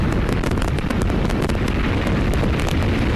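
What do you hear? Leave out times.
Steady wind rush and buffeting on the microphone of a motorcycle ridden at speed: a Triumph Bonneville Bobber being opened up, its 1200 cc parallel-twin engine running underneath the wind noise.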